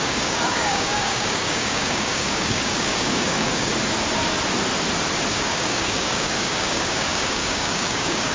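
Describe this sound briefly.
Heavy rain falling: a loud, steady hiss throughout, with faint voices now and then.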